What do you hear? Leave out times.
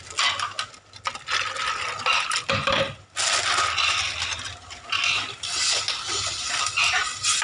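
Stainless steel ladle stirring coconut milk into curry in a stainless steel pot, scraping and clinking against the pot's sides and rim at irregular moments.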